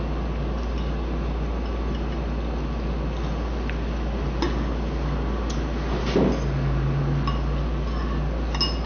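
Metal spoon clinking against a bowl a few times while eating rice, the loudest clink about two-thirds of the way through, over a steady low hum.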